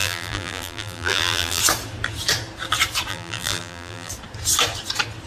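Tarot cards being shuffled and handled: faint, irregular soft rustles and clicks of card stock, a few louder ones about halfway through and near the end.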